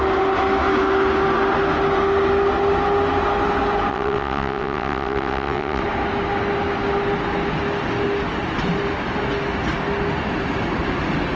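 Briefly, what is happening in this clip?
PKP Intercity EP07 electric locomotive pulling a passenger train past.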